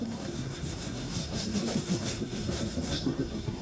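Soft-bristle cleaning brush scrubbed back and forth along the metal slide of a Smith & Wesson Shield 9mm pistol: faint, quick, repeated brushing strokes that stop a little over two and a half seconds in.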